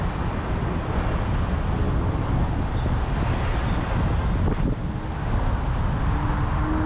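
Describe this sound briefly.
Car being driven: a steady low rumble of engine and tyre noise.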